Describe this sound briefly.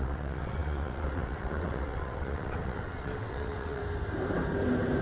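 Keisei electric commuter train running and slowing into a station, heard from inside the driver's cab: a steady rumble of wheels on rails with a steady whine over it.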